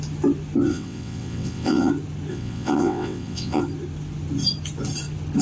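A spatula knocking and scraping against a metal frying pan as paneer cubes are stirred and turned in oil, in sharp clicks about once a second that come more thickly near the end, over a steady low hum.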